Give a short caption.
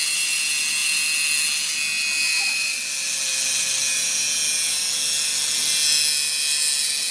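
Angle grinder with an abrasive disc grinding down the surface of a damaged steel excavator bucket pin, a steady, loud grinding hiss.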